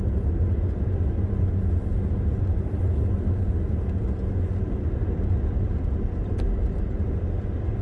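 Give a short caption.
A car driving steadily on a road: an even low rumble of engine and tyre noise, with no change in pace.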